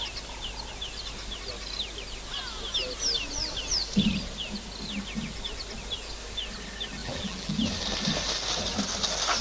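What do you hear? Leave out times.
African wild dogs twittering.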